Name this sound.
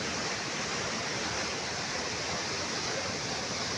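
rushing water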